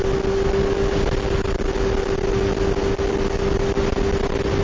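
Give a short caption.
Honda CBR600 F4i inline-four motorcycle engine running at a steady freeway cruise, a constant tone that creeps slightly higher in pitch, under heavy wind rush on the microphone.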